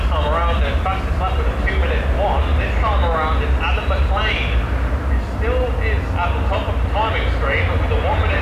Jacksons Ln, Scarborough, UK - gold cup 2022 ... lightweight and 650 twins qualifying ......
the steve henshaw gold cup 2022 ... lightweight and 650 twins qualifying ... dpa 4060s on t-bar on tripod to zoom h5 ...
16 September 2022